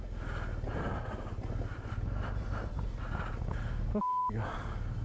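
Adventure motorcycle engine running steadily at low revs on a gravel track, with wind noise. About three and a half seconds in, the sound briefly cuts out and a short high beep sounds.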